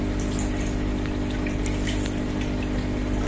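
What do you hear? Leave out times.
Nano reef aquarium running: a steady low hum from its circulation equipment under faint trickling water and small scattered drips.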